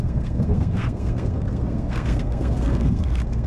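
Steady low rumble of a Shinkansen bullet train's cabin while it runs, with a few light clicks and rustles on top.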